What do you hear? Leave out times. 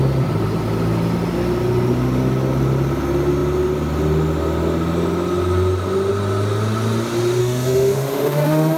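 Mitsubishi Lancer Evolution X's turbocharged 2.0-litre four-cylinder engine on a chassis dyno, tuned for 30% ethanol pump fuel and 1.9 bar boost.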